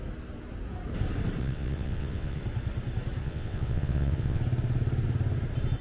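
Street traffic with a motor vehicle's engine running close by. The low engine rumble builds to its loudest past the middle, then cuts off suddenly near the end.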